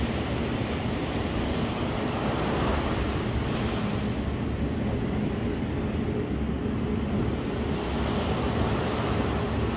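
Ocean surf washing steadily onto the beach, with wind buffeting the microphone in a low rumble.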